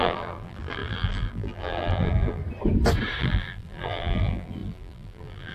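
A person breathing hard close to the microphone, about one breath a second, with a single sharp click about two and a half seconds in.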